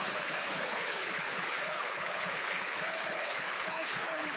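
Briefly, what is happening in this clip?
A chamber of legislators applauding, a dense steady clapping with voices calling out through it.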